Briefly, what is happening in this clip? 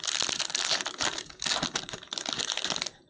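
Foil wrapper of a Panini Select football card pack crinkling and tearing as it is ripped open by hand.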